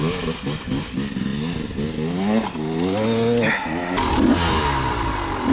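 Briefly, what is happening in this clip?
2016 KTM EXC 200 two-stroke dirt bike engine heard from the bike itself while riding a rough trail. The revs rise and fall over and over as the throttle is worked and gears are changed.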